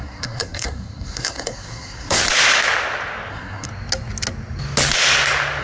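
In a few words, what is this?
rifle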